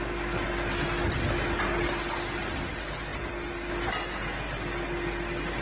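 Automatic vertical powder packing machine running with a steady hum. A hiss of air lasts about a second from about two seconds in, and sharp mechanical clicks and knocks come from its bag-forming and sealing work, the loudest about four seconds in.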